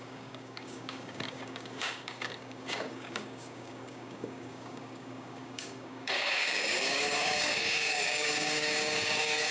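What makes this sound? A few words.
immersion blender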